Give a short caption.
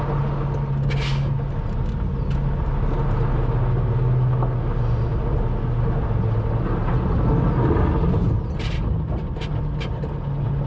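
Scania R580 truck's V8 diesel engine running steadily at low revs during slow manoeuvring.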